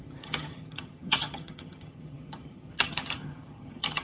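Computer keyboard typing: a few short runs of key clicks with pauses between them, as text is entered in a terminal editor.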